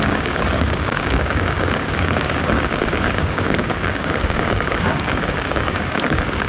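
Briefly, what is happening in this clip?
Steady moderate rain falling on a garden and pattering on an umbrella canopy close overhead, with a constant hiss and many sharp drop taps throughout.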